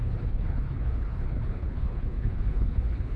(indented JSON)
{
  "title": "MingShui Park, Taipei City - in the Park",
  "date": "2014-04-12 18:52:00",
  "description": "Night park, Traffic Sound\nPlease turn up the volume a little. Binaural recordings, Sony PCM D100+ Soundman OKM II",
  "latitude": "25.08",
  "longitude": "121.55",
  "altitude": "8",
  "timezone": "Asia/Taipei"
}